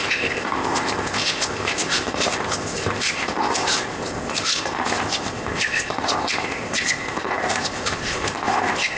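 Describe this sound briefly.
Tennis rally on a hard court.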